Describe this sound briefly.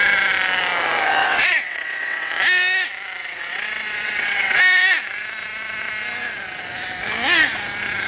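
The .46 two-stroke nitro glow engine of an HPI Savage X RC monster truck, buzzing as it is driven in bursts during break-in. Its pitch climbs and falls away in long sweeps, broken by about a dozen short, sharp throttle blips.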